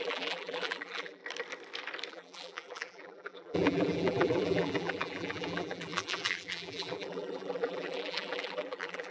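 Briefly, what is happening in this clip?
Belt-driven electric meat grinder running while crackers are fed in, with a steady motor hum and crunching, crackling as they are ground to crumbs.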